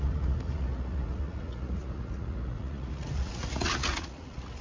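A car's low, steady road and engine rumble as heard from inside the cabin while driving slowly, with a brief burst of noise about three and a half seconds in.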